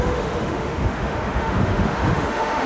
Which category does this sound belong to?
Sound effects > Vehicles